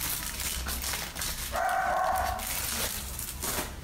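A dog makes one drawn-out, pitched call about a second long near the middle, with light paper rustling and handling clicks around it.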